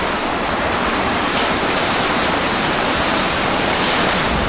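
Steady roar of a tornado's violent wind, an even rushing noise with a few faint ticks.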